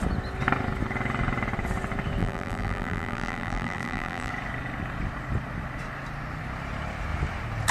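Railway level-crossing barrier booms being lowered: a click as the barrier drive starts about half a second in, then a steady whine from the drive that fades as the booms come down, and a sharp knock near the end as they settle closed. Low road-traffic rumble underneath.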